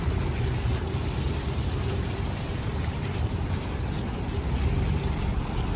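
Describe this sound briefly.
Steady city noise: road traffic running past and small fountain jets splashing into a pool.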